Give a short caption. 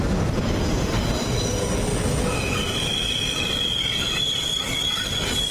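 Intermodal freight train cars rolling past on curved track: a steady rumble of wheels on rail, with high wheel squeals that come and go as the cars take the curve.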